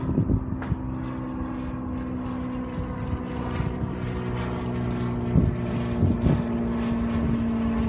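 Steady drone of an engine running, with a single sharp click about a second in.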